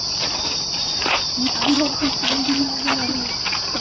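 Steady, high-pitched chirring of crickets, with footsteps crunching on dry leaves and soil at walking pace.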